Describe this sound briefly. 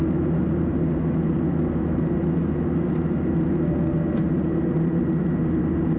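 Cabin noise of a Boeing 737-700 in flight, heard from a window seat ahead of the wing: the steady drone of its CFM56-7B turbofan engines over the rush of airflow.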